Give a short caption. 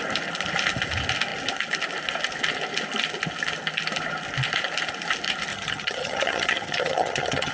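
Underwater kelp-forest ambience picked up by the camera: a steady crackle of countless tiny clicks.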